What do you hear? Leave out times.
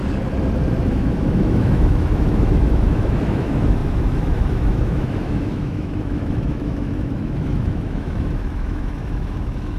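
Honda CBR1000RR inline-four engine and wind noise as the motorcycle slows down.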